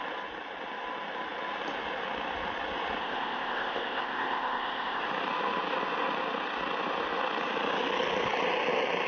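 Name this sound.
radio static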